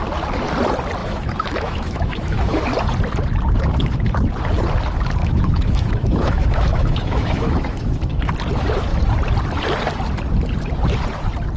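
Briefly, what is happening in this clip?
Kayak being paddled.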